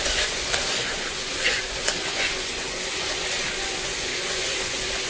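Chickpeas sizzling as they fry in a wok, stirred with a metal spoon that scrapes and taps against the pan a few times in the first half.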